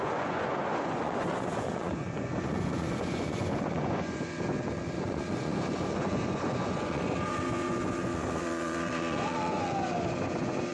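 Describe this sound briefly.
Speedboat engine running at speed, with wind on the microphone and water rushing off the hull.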